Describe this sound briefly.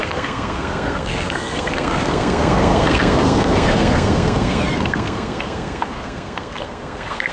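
Ocean surf breaking against a seawall and washing back, rising and falling in slow swells, with calmer stretches between the bigger waves.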